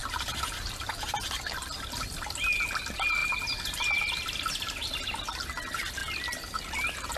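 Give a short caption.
Shallow forest creek trickling steadily, with small birds singing short chirping phrases on and off throughout, over a low steady rumble.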